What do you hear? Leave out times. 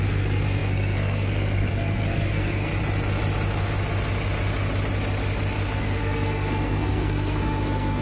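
New Holland tractor's diesel engine running at a steady speed, powering a multi-crop thresher.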